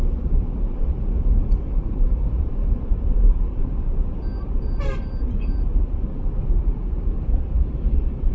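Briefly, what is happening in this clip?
Steady low rumble of tyres and engine from a car cruising at expressway speed, heard from inside the car.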